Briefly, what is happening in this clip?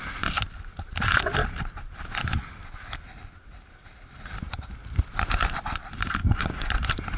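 Shallow, stony stream running steadily close by, with several bouts of splashing and knocking from hands working in the water.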